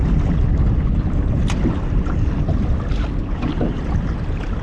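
Wind buffeting the microphone on an open boat: a steady low rumble, with a single faint click a little under two seconds in.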